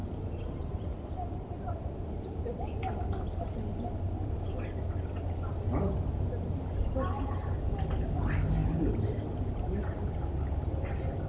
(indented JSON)
{
  "title": "ул. Трудовая, дом, г, Костянтинівка, Донецька область, Украина - Голоса улицы провинциального города",
  "date": "2018-10-23 14:46:00",
  "description": "Различные интершумы\nЗвук: Zoom H2n",
  "latitude": "48.54",
  "longitude": "37.69",
  "altitude": "105",
  "timezone": "Europe/Kiev"
}